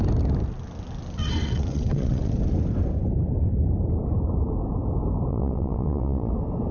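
Muffled underwater water rumble. A brief fizz of bubbles and splashing comes about a second in.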